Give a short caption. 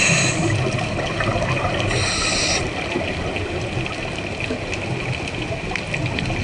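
Scuba diver breathing through a regulator underwater.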